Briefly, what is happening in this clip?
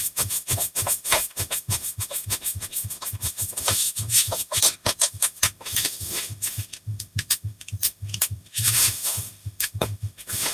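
Hand screwdriver driving self-tapping screws into the plastic housing of a petrol grass trimmer: irregular small clicks and short scraping sounds.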